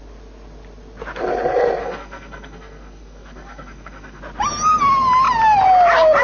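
A Great Dane: a brief sound about a second in, then near the end a long whine that slides steadily down in pitch.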